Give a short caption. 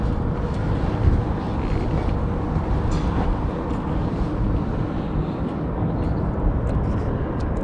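Boots and hands knocking and clanking now and then on the steel ladder rungs of a tower crane's lattice mast during a climb down, over a steady low rumble.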